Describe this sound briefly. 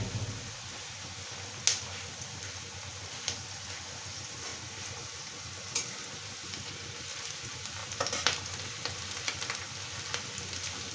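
Sliced onions sizzling in hot oil in a kadhai.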